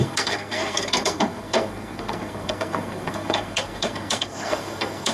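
Small, irregular metallic clicks and ticks from fitting a graphics card's mounting bracket to a steel PC case, with a screwdriver working at the bracket screws.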